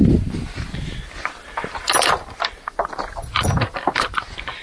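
Rusty metal chain on a wooden field gate clinking and rattling in several short bursts as the gate is handled.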